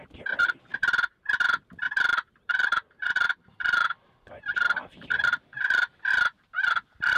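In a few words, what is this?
turkey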